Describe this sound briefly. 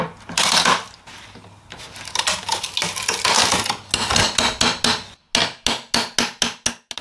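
Hammer striking a flat pry bar driven in under the wooden panels of an old cedar chest.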